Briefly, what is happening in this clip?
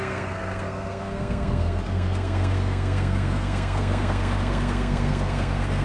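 Outboard motor of an aluminium tinny running under way: a steady low drone over wind and water rush.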